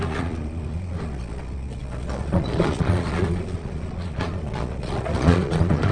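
Heavy diesel engine of a tracked excavator running steadily with a low hum. Occasional sharp knocks of rock being set by hand sound over it.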